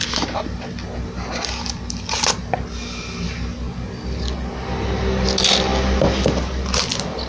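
Packaging handling: a glasses case being lifted out of a cardboard box, with scattered rustles, light taps and clicks, the sharpest click a little after six seconds.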